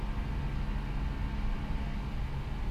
Berlin Bürknerstr., backyard window - winter morning in a Berlin backyard
(Raspberry PI, ZeroCodec, Primo EM172)